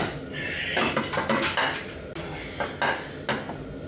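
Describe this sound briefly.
Mallet knocking on the intake parts of an Audi RS3 engine to loosen the intake plenum: a series of irregular sharp knocks with some metallic clatter of parts between them.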